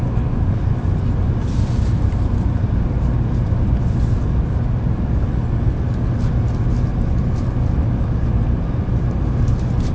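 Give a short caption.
Cabin noise inside a 700 series Shinkansen train as it runs.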